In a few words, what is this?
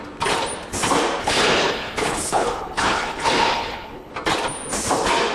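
machinery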